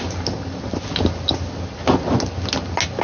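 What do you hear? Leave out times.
Handling noise of a hand-held camera being moved around a metal tool on a table.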